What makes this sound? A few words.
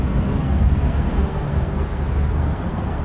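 traffic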